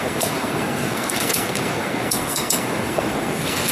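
Curved groomer shears snipping through tissue paper, about eight short, crisp snips in small clusters. These are test cuts to check whether the freshly bent blades now cut cleanly.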